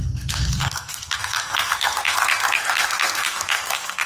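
Audience applauding: a dense run of distinct hand claps that begins just after the start and dies away near the end.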